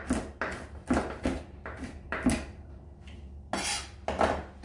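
Chef's knife chopping fresh thyme on a wooden cutting board: irregular knocks of the blade striking the board, with a longer, louder stroke nearly four seconds in.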